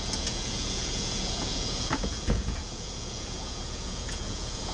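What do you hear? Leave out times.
Fire engine's engine running steadily, with a few sharp knocks and clanks of equipment being handled.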